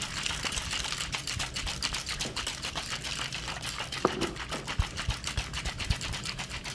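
A little ice rattling quickly inside a copper cocktail shaker during a whip shake, with many soft knocks a second. The clanking is faint, the ice mostly broken down as the drink froths, which is the sign the shake is nearly done.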